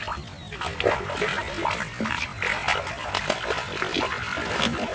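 Rapid, irregular water splashing in a shallow canal, as a hooked fish thrashes at the surface while being pulled in.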